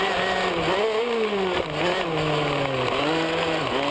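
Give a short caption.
Small engine of a radio-controlled buggy, heard up close from a camera mounted on the car, revving up and down as it is driven.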